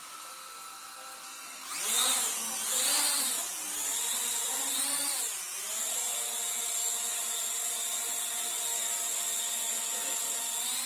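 Small foldable toy quadcopter's electric motors and propellers whining. The motors spin up at the start, then the pitch and loudness swell and fall about three times from roughly two seconds in as it lifts off, and it settles into a steady high whine while hovering.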